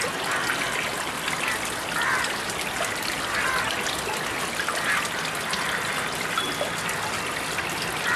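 Small rock garden waterfall: water trickling and splashing down stacked stones into a shallow pool, a steady sound with little bubbling splashes now and then.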